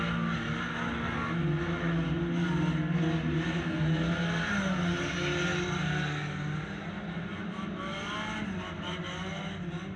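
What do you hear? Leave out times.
Banger racing car engines running and revving while stationary, heard from inside a stripped car's cabin.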